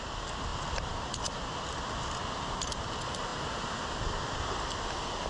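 Via ferrata lanyard carabiners clicking and jingling lightly against the steel safety cable a few times, over a steady rushing noise.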